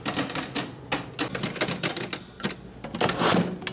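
Manual desktop typewriter being typed on: an uneven run of sharp key strikes, fast in bursts with short gaps, the loudest strike about three and a half seconds in.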